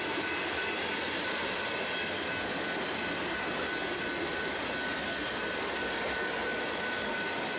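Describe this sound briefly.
Freight train of covered hopper cars rolling past, a steady loud rumble and rattle of wheels on rail, with a thin high-pitched tone held steadily over it.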